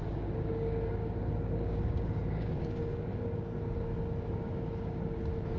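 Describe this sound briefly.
Mercedes-Benz O 550 Integro bus with a ZF Ecomat five-speed automatic gearbox running: a steady low engine drone with a whining tone.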